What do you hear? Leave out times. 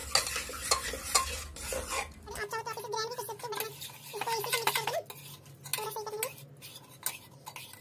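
A metal spoon stirring and scraping cooked khichdi in an aluminium pressure cooker, with repeated clinks and knocks of the spoon against the pot's sides.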